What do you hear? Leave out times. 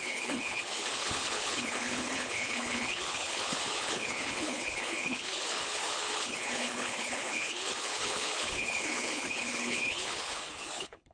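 Jobsite table saw running while ripping pine 2x4s, loud and steady.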